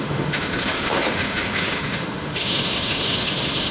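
Watercolour brush and painting gear handled at the palette: a run of light clicks and taps with one sharper knock, then about a second of scratchy brushing as paint is worked on the palette.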